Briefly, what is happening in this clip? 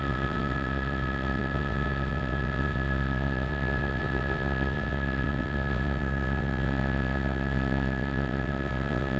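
Helicopter in flight heard from inside the cabin: steady engine and rotor noise with a constant high whine over it.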